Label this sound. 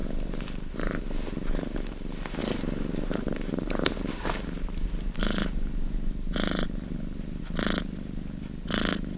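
cat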